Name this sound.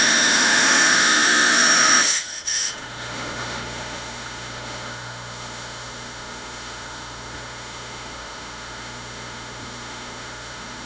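tile saw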